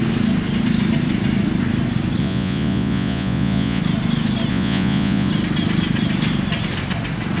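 Outdoor ambience: a steady low hum under a short high chirp that repeats about once a second, with faint scattered ticks and rustles of dry leaf litter.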